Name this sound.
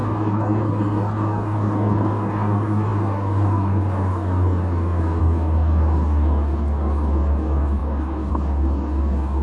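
car engine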